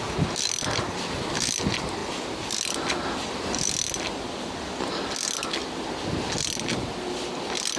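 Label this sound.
ratchet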